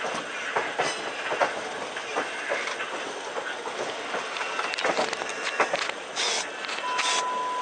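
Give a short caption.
Indian Railways passenger train rolling through a station yard, its wheels clattering and clicking over rail joints and points, heard from aboard.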